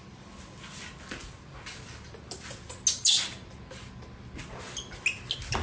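Baby monkey giving short, high-pitched squeaks, the loudest about three seconds in, among light clicks and rustles of handling, with a dull thump just before the end.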